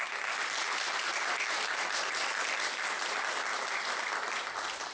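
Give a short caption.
Audience applauding.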